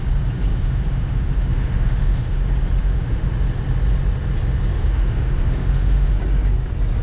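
Steady low rumble of a moving vehicle, road noise with no rhythm or change.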